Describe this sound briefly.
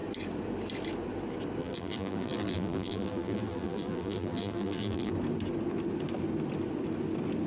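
Steady road and engine rumble heard inside a moving car, with frequent irregular sharp clicks from the camera's hanging strap knocking against the camera.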